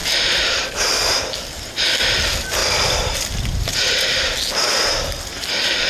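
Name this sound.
breathing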